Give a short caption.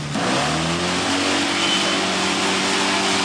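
Range Rover Classic's engine working hard off-road.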